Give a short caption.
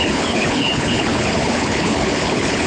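River water flowing, a steady rush of moving water.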